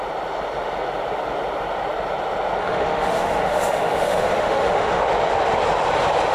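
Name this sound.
steam train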